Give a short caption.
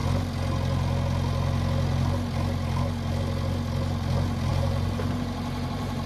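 Diesel engine of a JCB 3DX Xtra backhoe loader running steadily as the machine works its hydraulic arms while bogged down in deep mud.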